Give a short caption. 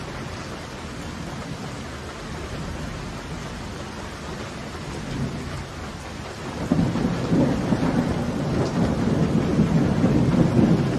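Heavy rain falling steadily, with two long rolls of thunder.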